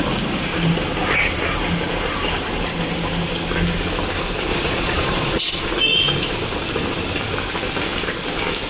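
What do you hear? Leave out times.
Green gram vadas deep-frying in hot oil: a steady sizzle of bubbling oil, with a couple of brief louder spurts of hissing and a few small clicks.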